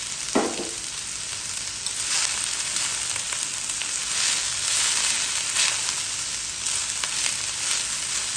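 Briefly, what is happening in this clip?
Onion, egg and shredded cabbage and carrot sizzling in a hot stainless steel wok while being stir-fried with a spatula.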